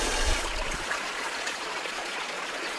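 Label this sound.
ambient noise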